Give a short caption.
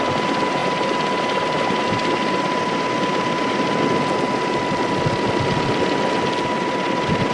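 Aircraft engine noise heard from aboard: a steady even rush with a constant high whine.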